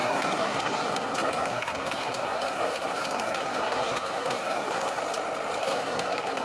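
Forestry tractor with a crane-equipped log trailer, its engine running steadily, with scattered sharp clicks and knocks.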